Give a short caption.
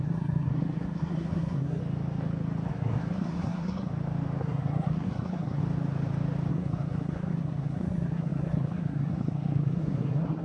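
A motor vehicle's engine idling with a steady low hum in street traffic.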